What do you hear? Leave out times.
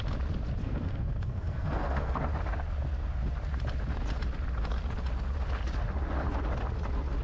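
Mountain bike descending a rocky trail at speed: tyres rolling and the bike clattering over rough ground, under heavy wind buffeting on the microphone. The noise is steady throughout.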